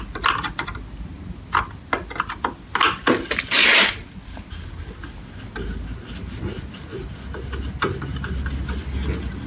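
Phillips screwdriver working short screws out of the plastic end cap of a Hotpoint Aquarius tumble dryer's condenser unit: a few clicks and knocks of plastic, a short scraping rasp about three and a half seconds in, then faint quiet rubbing.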